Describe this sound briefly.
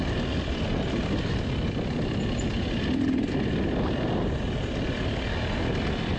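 Enduro motorcycle engine running continuously under way, a steady loud engine noise with no breaks.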